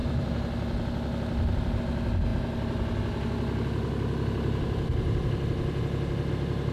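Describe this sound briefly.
Engine running steadily.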